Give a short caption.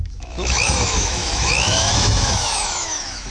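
Metal tools clinking and knocking against the bare steel of a truck cab wall while bolts are worked by hand.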